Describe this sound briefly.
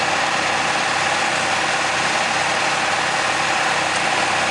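Bandit wood chipper running at a steady speed with no wood going through: its engine and spinning cutter make a continuous mechanical hum.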